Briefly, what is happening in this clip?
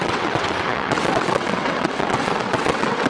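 Fireworks display: a rapid barrage of bursting shells with many sharp bangs and dense crackling. A high warbling tone runs through much of it.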